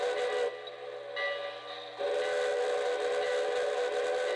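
Steam-whistle sound from an O-gauge model steam locomotive's onboard sound system, in two blasts. The first is a short blast that ends under a second in. The second is a long, steady blast that starts about two seconds in and is still sounding at the end.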